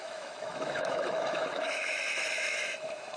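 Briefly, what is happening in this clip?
A scuba diver breathing through a regulator underwater.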